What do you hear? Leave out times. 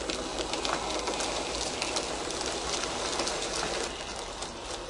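N gauge model goods train, a Jinty tank engine hauling vans and a brake van, running along the track: a quick, uneven patter of small clicks from the wheels over the rail joints.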